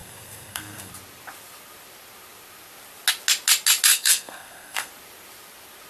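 Plastic spoon tapping against a clear plastic tub while scooping fine glitter. There is one light tap about a second in, a quick run of six taps around three to four seconds in, and one more tap a moment later.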